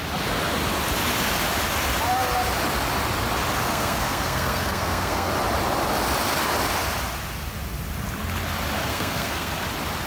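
Small waves breaking and washing up a sandy shore, a steady rush that swells to a peak about six and a half seconds in and then drops away as the wave recedes, with wind rumbling on the microphone.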